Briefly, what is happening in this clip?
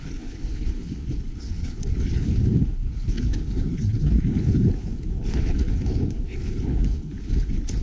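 Mountain bike riding dirt singletrack: a heavy, continuous low rumble of wind and tyres on the trail, with scattered rattles and clicks from the bike.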